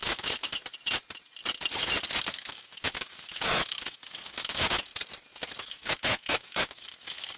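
Irregular cracks, snaps and scraping from a faux fireplace surround being pried and broken apart, a quick uneven series of sharp clicks.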